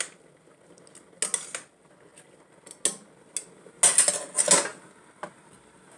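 Kitchen tongs clinking and scraping against a stainless steel saucepan as spaghetti is stirred in water. The clinks come in irregular spurts, with the loudest flurry about three and a half seconds in.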